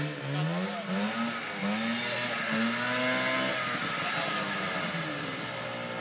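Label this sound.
snowmobile engine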